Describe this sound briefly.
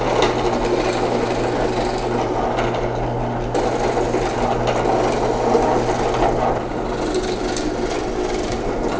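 Benchtop drill press running steadily, its bit boring holes into a pine board through the cutouts of a metal faceplate. The motor hum stays constant while the cutting noise over it rises and falls from hole to hole.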